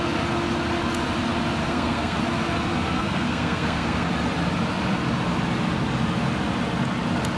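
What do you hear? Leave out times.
Claas Jaguar 970 forage harvester's V8 engine and chopper running steadily under load as it chops a standing crop. A tractor pulling the silage trailer alongside runs with it. The whole is a loud, even drone with a constant hum.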